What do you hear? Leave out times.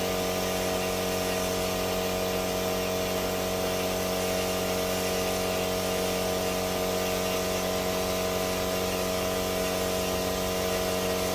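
A steady mechanical hum made of several unchanging tones, with no rise, fall or break.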